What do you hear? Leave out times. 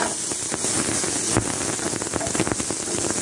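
Ginger-garlic paste and sliced onions sizzling and crackling in hot oil in a nonstick pan, stirred with a steel ladle. A few louder knocks of the ladle against the pan stand out.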